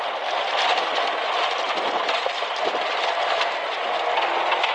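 Peugeot 205 GTI rally car's four-cylinder engine running hard on a gravel stage, heard from inside the cabin under a steady rush of tyre and gravel noise with stones clicking against the underside. A steadier engine note comes through near the end.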